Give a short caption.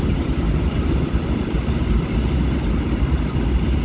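A train of empty open freight wagons rolling past, hauled by a Newag Dragon2 electric locomotive: a steady low rumble of wheels on rail.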